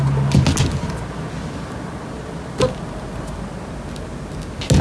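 A low steady hum stops with two sharp clicks about half a second in. After that there is a single click partway through and a quick cluster of clicks near the end, over faint room tone.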